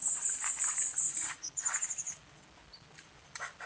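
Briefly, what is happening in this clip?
Rapid, very high-pitched chirping in short runs.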